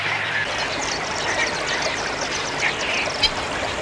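A chorus of waterbird calls at a breeding colony over a steady background wash, with rapid high-pitched chatter in the first few seconds and one brief, sharper call about three and a half seconds in.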